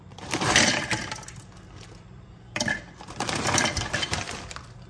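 Crunchy Flaming Hot Cheetos poured from a crinkly snack bag into a plastic food chopper bowl, the pieces clattering and rattling against the plastic. Two pours, one about a second in and another about three seconds in.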